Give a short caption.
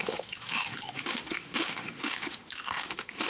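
Close-miked biting and chewing of strawberry tanghulu.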